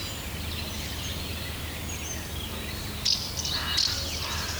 Ala village, summer morning in schoolyard
swallows and other birds